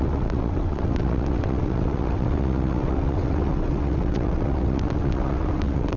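Carbureted Kawasaki Ninja engine running at a steady cruising speed, a held engine drone under heavy wind rush on the helmet microphone; the drone fades near the end.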